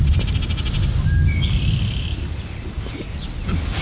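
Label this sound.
thunder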